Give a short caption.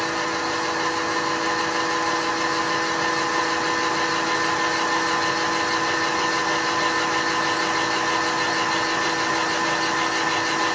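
Milling machine running on power feed, its cutter cutting a valve seat insert recess into a standard 850cc A-series cast-iron cylinder head: a steady hum holding several fixed tones over a noisy cutting hiss.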